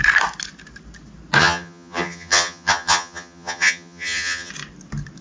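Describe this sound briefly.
Hands kneading and stretching slime: repeated short wet squishes, pops and tearing sounds.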